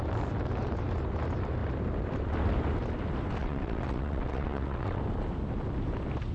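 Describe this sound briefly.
Steady, loud wind rumbling on the microphone, heaviest in the low end, with the road noise of a moving vehicle underneath.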